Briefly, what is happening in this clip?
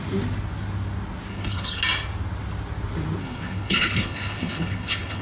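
Forks and spoons clinking against plates and bowls as people start eating, a few scattered clinks over a steady low hum.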